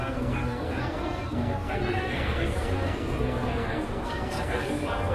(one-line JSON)
{"title": "amsterdam, leidsekruisstraat, night scene", "date": "2010-07-07 09:52:00", "description": "on a saturday night in the dense crowded bar and restaurant area of the town\ninternational city scapes- social ambiences and topographic field recordings", "latitude": "52.36", "longitude": "4.88", "altitude": "-1", "timezone": "Europe/Amsterdam"}